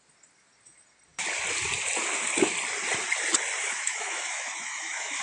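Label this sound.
stream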